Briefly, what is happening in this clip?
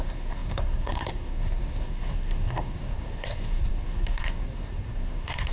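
Fingers tapping and clicking on a hard plastic Dasani water bottle.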